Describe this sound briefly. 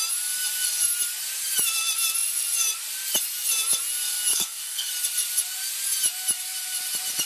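Electric plunge router running and cutting through oak and epoxy resin: a high motor whine over a rasping cutting noise.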